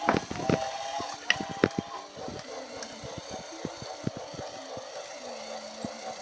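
Battery-powered toy train running on plastic track: a steady small-motor hum with a string of clicks as the wheels cross the rail joints, the sharpest clicks in the first two seconds.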